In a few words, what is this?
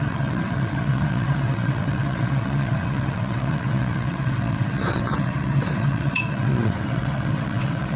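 spoon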